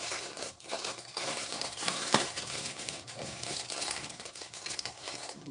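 Small plastic bags of diamond-painting drills crinkling as they are rummaged through and sorted by hand, a dense run of crackles that dies down near the end.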